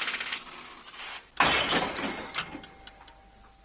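A pneumatic hand tool working on a riveted metal aircraft frame part, running in rapid pulses with a high whine for about a second and a half. Then comes one loud, sudden clattering noise with a rumbling tail, followed by a few light scattered clicks.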